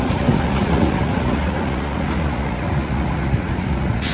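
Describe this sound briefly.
Red Rattler vintage electric train, power car C3426 at the rear, rumbling along the track as it pulls away, easing slightly as it recedes.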